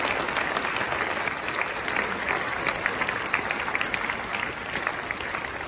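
Large audience applauding, many hands clapping at once, easing off slightly near the end.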